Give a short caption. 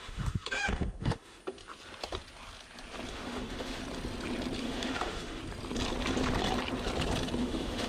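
Trek Marlin 7 hardtail mountain bike riding a dirt singletrack: knobby tyres rolling over dirt and roots, with frequent rattles and clatters from the bike over bumps.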